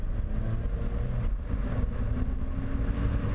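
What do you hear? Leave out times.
Toyota JZX100 Mark II Tourer V's turbocharged straight-six revving up and down through a series of drifts, with the rear tyres squealing in long stretches as the car slides sideways. A heavy rumble of wind and road noise on the outside-mounted camera runs underneath.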